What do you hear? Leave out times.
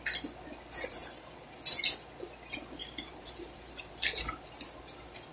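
Close-miked mouth sounds of eating crisp fried rolls.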